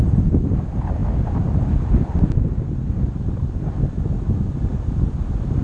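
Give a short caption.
Wind buffeting the microphone of a camera on a moving bicycle: a heavy low rumble that rises and falls with the gusts.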